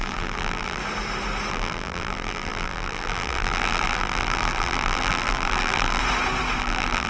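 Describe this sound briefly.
Vehicle engine running while under way, its pitch drifting gently up and down with speed, over steady wind and road noise.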